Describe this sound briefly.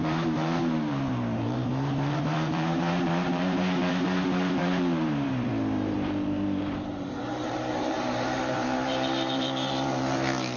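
Honda Benly 125T parallel-twin engine breathing through a pair of cheap scrap-yard silencers.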